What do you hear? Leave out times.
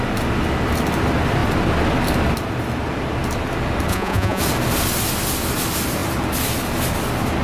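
Steady, loud background noise with a low hum, like traffic or a ventilation fan.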